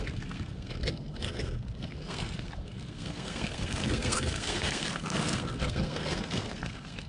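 Cucumber leaves and vines rustling and crackling as they are handled and pushed aside, irregular, with a louder stretch about three and a half to five and a half seconds in.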